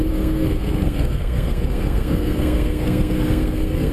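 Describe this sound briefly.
Car engine heard from inside the cabin while being driven on a race track, its pitch climbing under acceleration and holding steady in between, over constant road and wind noise.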